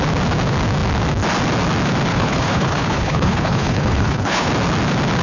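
Deliberately distorted "earrape" meme sound boosted to clipping: a harsh, overloaded wall of noise at maximum loudness, with two brief dips about one and a half and four and a half seconds in.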